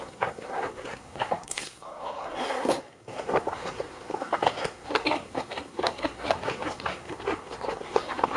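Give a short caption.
Close-miked chewing and smacking of a mouthful of kimchi-jjim (braised kimchi with pork belly and sausage), a dense run of wet mouth clicks with a few louder swells.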